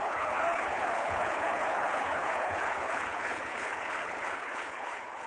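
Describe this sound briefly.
Audience in an opera house applauding.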